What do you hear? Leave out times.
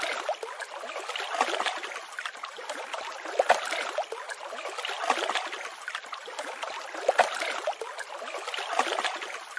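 Small waves on a lake lapping.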